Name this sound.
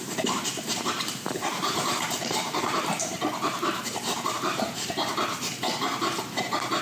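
dog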